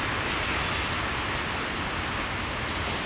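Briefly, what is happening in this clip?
A freight train of tank cars rolling steadily past, a continuous rumble and rush of wheels on rail. Under it.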